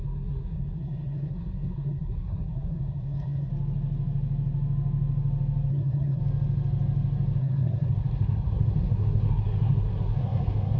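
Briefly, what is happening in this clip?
Class 70 diesel-electric freight locomotive's V16 engine running with a steady low drone that grows steadily louder as the locomotive approaches.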